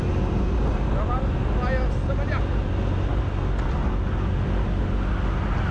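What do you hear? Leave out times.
Wind buffeting a camera microphone with road noise while riding along a street.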